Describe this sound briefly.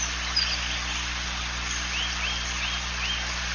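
Outdoor ambience: many short, high chirps of small birds over a steady hiss and a low electrical hum.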